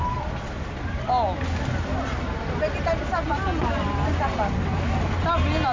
Pernambuco, República Federativa do Brasil - Feira de Exu
H4n 120/120